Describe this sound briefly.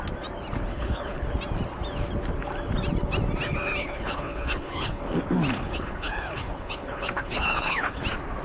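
A flock of waterbirds calling: many short, arched calls overlapping one another.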